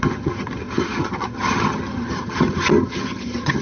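A cardboard photobook album being handled on a wooden table: card and paper sliding and rustling, with light taps and knocks, the sharpest about three seconds in.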